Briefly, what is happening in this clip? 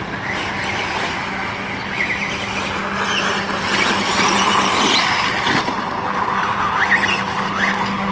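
Radio-controlled dirt bike running around a dirt track, its motor and tyres swelling and fading as it speeds up and slows through the turns.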